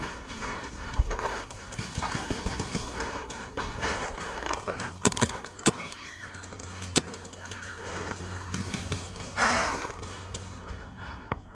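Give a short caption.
Paintball markers firing scattered single shots.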